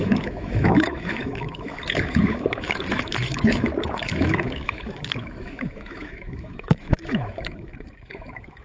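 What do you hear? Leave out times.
River water splashing and gurgling around the camera.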